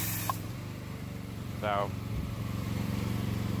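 A short hiss of foam-cannon spray hitting the mower's rear tire, cutting off about half a second in, over the steady drone of the small engine powering the pressure washer.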